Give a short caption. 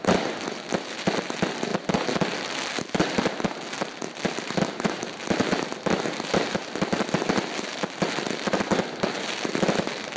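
Fireworks display: a dense, continuous barrage of bangs and crackling from many small aerial bursts and crackling stars, without a pause.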